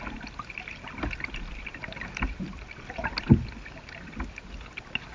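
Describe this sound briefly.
Kayak paddle strokes in calm river water.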